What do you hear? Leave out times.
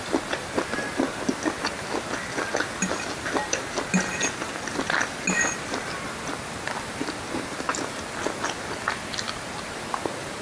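Close-miked chewing of soft, saucy squid ink noodles: a run of short, wet mouth clicks and smacks.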